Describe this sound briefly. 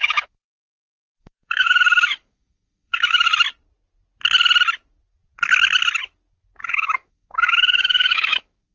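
Asian palm civet (musang pandan) calls used as a hunting lure.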